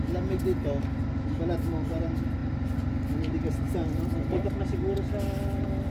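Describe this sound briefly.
People's voices talking on and off over a steady low rumble that holds through the whole stretch.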